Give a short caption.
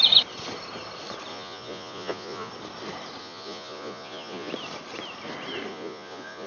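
Songbirds singing in repeated short phrases and trills over faint footsteps on a wooden boardwalk.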